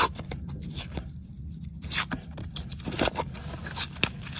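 Paper wrapper of a roll of half-dollar coins being torn open by hand: a series of short rips and crinkles, the loudest right near the start, more around the middle and a cluster near the end.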